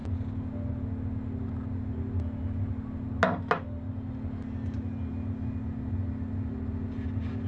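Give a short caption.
Culiau Customizer engraving pen's small motor humming steadily.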